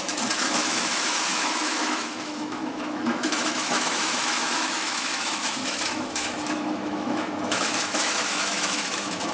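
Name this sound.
corn sheller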